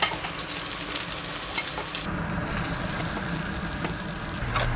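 Food sizzling as it fries in a hot sandwich maker used as a frying pan, with a few small crackles. The sound changes abruptly about two seconds in, and a steady low hum joins about four and a half seconds in.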